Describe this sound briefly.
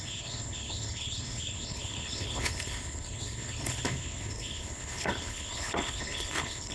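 Forest insects chirping: a steady high-pitched drone with a rapid, even pulsing. Over it come irregular sharp knocks, about fifteen.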